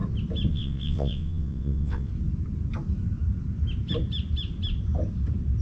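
A bird calling twice, each call a quick run of about five high chirping notes, over a low steady rumble. A short loud rush of noise comes near the end.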